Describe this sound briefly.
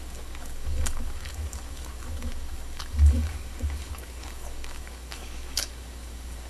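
Close-miked chewing of barbecued pork, with wet mouth clicks and smacks all through.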